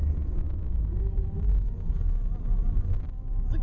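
Steady low rumble of a moving car heard from inside the cabin, road and engine noise.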